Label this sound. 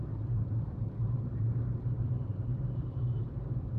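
rumble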